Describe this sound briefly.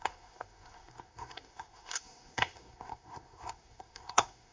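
Scattered light clicks and taps of a screwdriver and small parts against the plastic housing of a Kobalt 80V cordless chainsaw while its side cover is being taken off.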